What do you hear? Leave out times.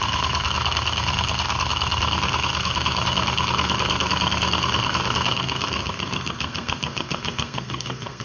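Twin-cylinder steam engine running with a rapid, even beat.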